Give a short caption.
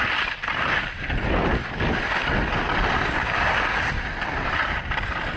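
Skis scraping and chattering over firm snow at speed, with wind buffeting the microphone as a steady low rumble.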